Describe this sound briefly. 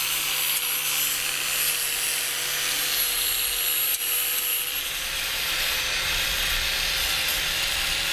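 Handheld angle grinder running steadily, its disc grinding the steel of a mower deck.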